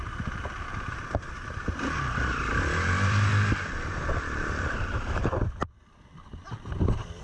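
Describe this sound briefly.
Single-cylinder four-stroke engine of a KTM 350 EXC-F Six Days enduro bike revving up and down under throttle as it climbs a rocky track. The sound breaks off suddenly several times.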